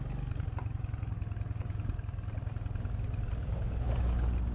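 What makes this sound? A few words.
vehicle engine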